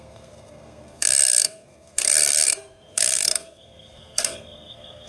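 Hand-turned dividing head and its chuck on a milling machine: three short, grating metal-on-metal bursts about a second apart, then two sharp metallic clicks.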